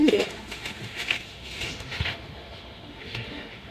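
A fantail pigeon cooing, its call ending about half a second in, followed by a few soft scattered taps and wing flutters as the pigeons move about.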